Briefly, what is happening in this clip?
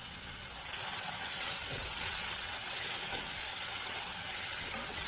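Chopped tomatoes and onions sizzling in oil in a pan as a tomato sauce cooks down, stirred now and then with a wooden spatula.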